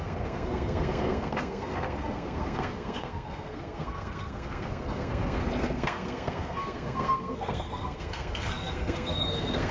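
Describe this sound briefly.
Railway passenger coaches rolling past close by, their wheels clicking over the rail joints, with brief high wheel squeals now and then over a steady rumble.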